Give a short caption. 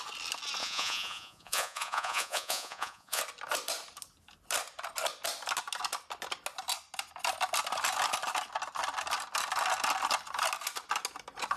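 Hard plastic toy garbage trucks clattering and knocking against each other and the cardboard box as they are picked up and shuffled by hand.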